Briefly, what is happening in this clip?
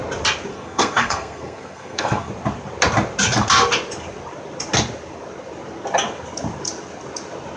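Irregular knocks and clicks of parts being handled and fitted by hand around a car's AC condenser and transmission cooler at the front of the engine bay.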